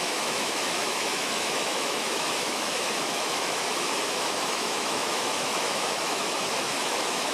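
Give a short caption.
Water pouring over a mill-dam spillway and crashing into whitewater at its foot: a steady rushing.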